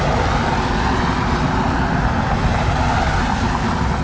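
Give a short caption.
Road traffic on a wet arterial road.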